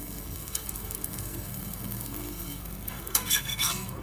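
Butter sizzling under a stuffed paratha on an iron tawa, a faint steady frying hiss. Near the end a metal spatula scrapes and clicks against the pan as it goes under the paratha.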